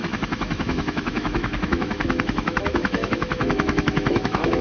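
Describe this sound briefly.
Helicopter rotor blades chopping in a fast, even beat, slowly getting louder.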